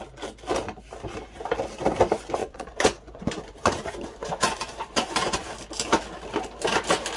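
Cardboard-and-plastic toy box being handled and opened: a dense, irregular run of rustles, scrapes and clicks.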